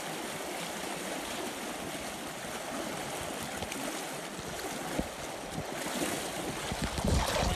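Fast river water rushing and splashing close to the microphone. Near the end the splashing gets louder, with rough low thumps as water buffets the microphone.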